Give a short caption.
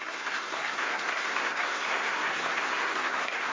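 Audience applause in a hall. A few scattered claps come after a brief lull.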